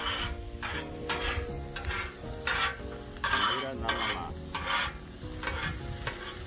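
Two metal spatulas scraping and tossing diced green bell pepper and onion on a Blackstone flat-top griddle, with the vegetables sizzling. The scrapes come in quick strokes, about two a second.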